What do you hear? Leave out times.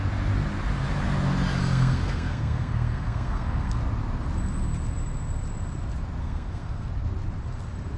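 Road traffic on a city avenue: a steady low rumble.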